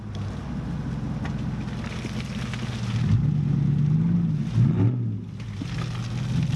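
Lifted Dodge Ram pickup's engine revving up and falling back several times as the truck, stuck in deep mud, spins its tires in the ruts.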